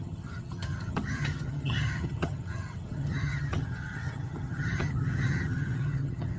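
Crows cawing over and over, with sharp knocks of a knife striking the wooden chopping block as the fish is cut, over a low steady hum that grows louder about halfway through.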